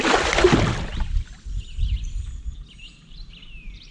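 A rushing, splashy burst of noise lasting about a second and a half, followed by birds chirping faintly over a low outdoor rumble.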